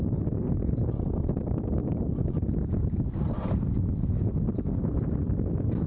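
Steady, loud low rumble of wind buffeting the microphone outdoors, with a brief fainter sound about three and a half seconds in.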